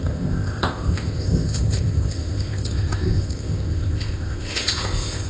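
Oiled hands rubbing and squishing on a baby's skin during a massage, with a few small clicks, over a steady low hum.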